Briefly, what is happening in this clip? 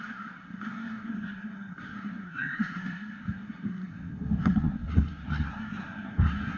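Inline skate wheels rolling on a sports-hall floor, with frequent clacks of hockey sticks and ball.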